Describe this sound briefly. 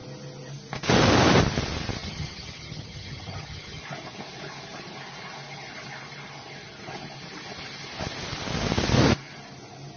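CNC plasma cutter's torch arc cutting 2 mm hot-rolled steel plate.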